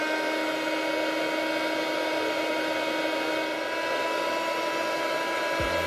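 Small hot-air heat gun running while it shrinks heat-shrink tubing: its fan motor whines up in pitch as it switches on, then holds a steady whine over a rush of air.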